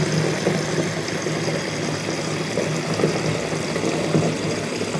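Foamy bathwater in a tub: a steady watery hiss with no breaks.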